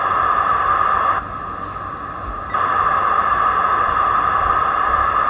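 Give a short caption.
US Robotics V.Everything 56K modem's speaker playing a V.34 dial-up handshake: a few short steady tones.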